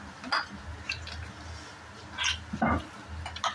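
Scattered clinks and knocks of a steel spoon against a ceramic bowl as roasted tomatoes and brinjal are added and worked. The loudest is a soft thud about three seconds in, and a few quicker ticks come near the end.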